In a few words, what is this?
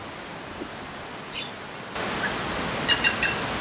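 birds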